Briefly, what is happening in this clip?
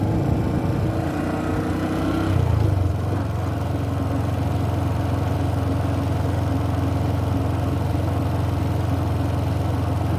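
Motorcycle engine idling with a rapid, even putter and a few sharp clicks.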